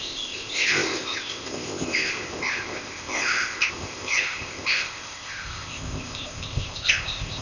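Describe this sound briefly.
Outdoor birdsong: birds, including crow-like caws, calling in a steady stream of short repeated notes.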